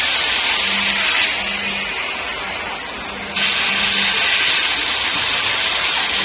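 Flatbed screen printing machine running with a loud, steady hiss. The hiss drops away about one and a half seconds in and comes back abruptly about three and a half seconds in, over a faint, pulsing hum.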